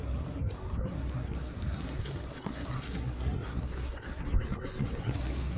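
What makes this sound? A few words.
pouring water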